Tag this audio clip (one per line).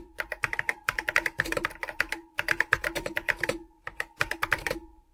mechanical
type
keystroke